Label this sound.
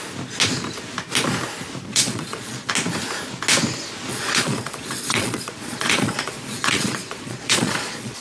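bed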